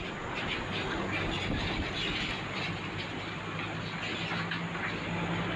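Steady drone of heavy diesel engines with road traffic noise, growing a little louder in the second half, with a couple of sharp knocks about a second in.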